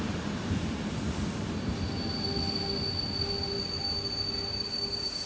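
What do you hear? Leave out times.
NMBS/SNCB MS96 electric multiple unit pulling into a station platform: a rumble of wheels and running gear that grows as the train rolls alongside.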